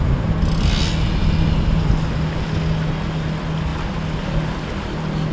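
Motorboat engine running with a steady low drone, over wind rumble on the microphone, with a brief hiss about a second in.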